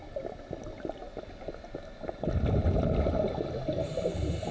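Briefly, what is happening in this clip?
A scuba diver breathing underwater through a vintage Scubapro MK V regulator.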